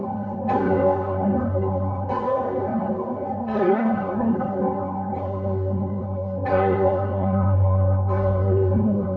The Maredsous abbey big bell, recorded inside the tower, on the Assumption of Mary day. The bells weight 8 tons and it's exceptionally ringed on this day. It was a loud beautiful sound.
A very big thanks to the broether Eric de Borchgrave, who welcomed us.